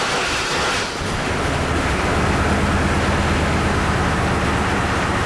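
1999 Chevy Blazer's 4.3-litre Vortec V6 just started and running, heard close up through the wheel well, with a steady low hum under a loud rushing noise. It is loudest in the first second, then steady, and cuts off suddenly near the end. The engine has a misfire on cylinder 5 (code P0305).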